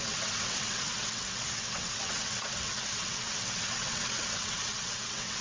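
Cauliflower florets sizzling steadily in a little oil in a nonstick pan as they are stirred with a spatula, with a light click of the spatula about two and a half seconds in.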